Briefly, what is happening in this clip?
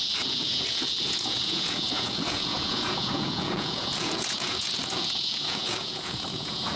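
Cattle eating grain feed from a wooden trough, close up: irregular crunching, rustling and small clicks as their muzzles work through the feed. A steady high chirring of insects runs underneath.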